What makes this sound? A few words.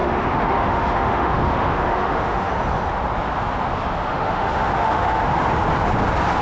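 traffic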